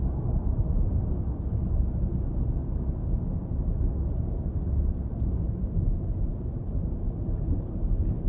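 Steady low rumble of tyre and road noise from a car cruising at about 65 km/h on a wet highway, heard inside the cabin through a dashcam's built-in microphone.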